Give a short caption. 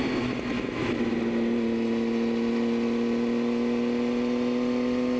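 Triumph Tiger 800's three-cylinder engine through a Leo Vince aftermarket exhaust, fading in and pulling along a winding road.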